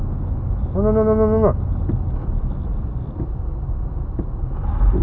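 Steady low rumble of a car's engine and tyres heard from inside the cabin while driving. About a second in, a man draws out a short 'nuuu'.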